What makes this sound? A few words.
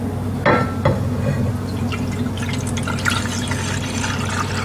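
pouring water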